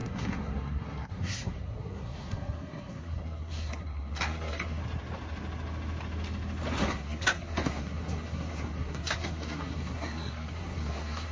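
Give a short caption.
Automated side-loader garbage truck working its route: its engine runs steadily under a series of sharp knocks and clanks from the lift arm and carts.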